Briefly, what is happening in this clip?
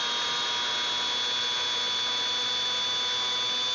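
Bixler 3's electric pusher motor and propeller running steadily in flight, a constant high whine.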